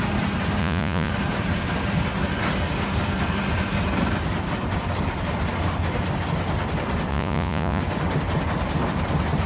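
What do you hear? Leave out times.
Stationary steam engine running steadily, driving the sawmill's belt pulley and flywheel, a continuous low mechanical hum.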